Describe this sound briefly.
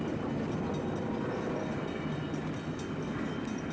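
Long freight train of empty intermodal well cars rolling steadily past, its wheels running over the rails.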